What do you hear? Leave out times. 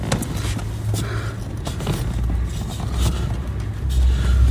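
Hands handling the plastic wiring connector and harness behind the glove box: scattered small plastic clicks and rustling, over a low rumble.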